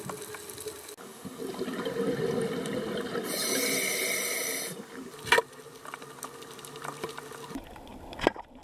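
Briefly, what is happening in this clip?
Scuba-dive water sound.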